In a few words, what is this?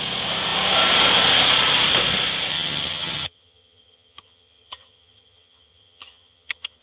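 quad bike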